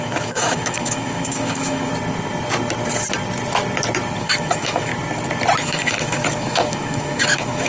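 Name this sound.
pliers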